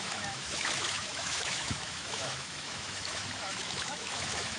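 Wind on the microphone over choppy lake water: a steady rushing noise with low rumble, broken by one short tap about two seconds in.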